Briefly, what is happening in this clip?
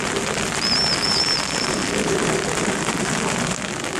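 Rain falling steadily, with many close drop ticks.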